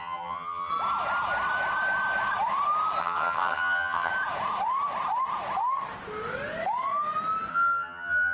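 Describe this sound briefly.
Several emergency sirens from a convoy of fire engines sounding at once, starting abruptly.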